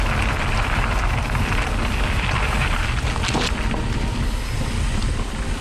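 Wind buffeting a GoPro action camera's microphone during a mountain-bike ride, a loud, steady low rumble with scattered small clicks and rattles and one sharper knock about three and a half seconds in.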